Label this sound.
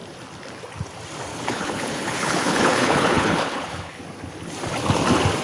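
ocean waves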